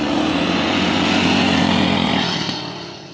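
Small motorbike engines running steadily, dropping away about two seconds in and fading out to silence at the end.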